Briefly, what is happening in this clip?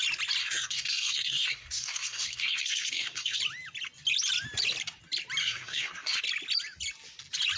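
Budgerigars chattering continuously in many overlapping high calls.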